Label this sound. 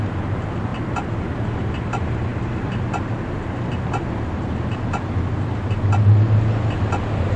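crossing signal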